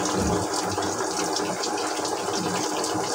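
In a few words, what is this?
spoon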